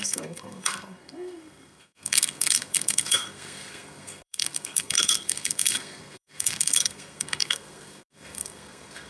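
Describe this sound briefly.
Breakfast ingredients being added to a ceramic bowl, in separate bursts: packaging crinkling and tearing, dry oats poured in with a hiss, and walnuts and frozen berries dropped in with light clicks against the bowl and spoon.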